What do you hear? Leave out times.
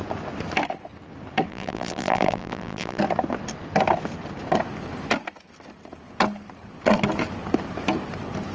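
Axe chopping and splitting a bamboo pole against a wooden stump: irregular sharp knocks at uneven intervals, with a few longer cracking sounds as the bamboo splits.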